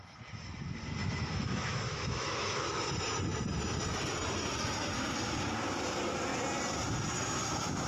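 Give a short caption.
Jet airliners passing low overhead on landing approach, one after another. The first one's engine noise is loud with a slowly shifting whine.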